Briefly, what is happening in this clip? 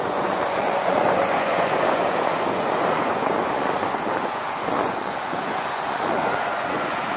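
Highway traffic passing at speed, cars and a semi-trailer truck, with tyre and engine noise swelling and fading as vehicles go by and one pitch falling as a vehicle passes. Wind buffets the microphone.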